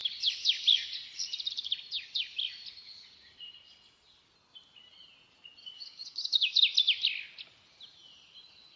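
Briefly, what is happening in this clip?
Birdsong.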